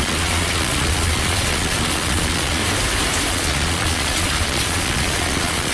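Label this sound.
rain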